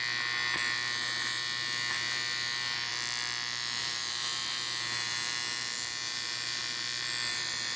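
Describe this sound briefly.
AC TIG welding arc buzzing steadily as aluminium is built up on a Harley twin cam cylinder head.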